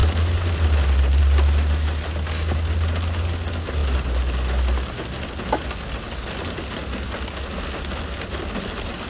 Soundscapes > Nature
rain in car (3)
Was in my car after work and recorded the sounds of the rain hitting from the inside
car, field-recording, nature, rain, rainstorm, storm, thunder, thunderstorm